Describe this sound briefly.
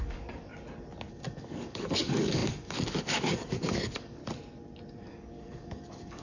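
Folding knife slitting open a cardboard shipping box.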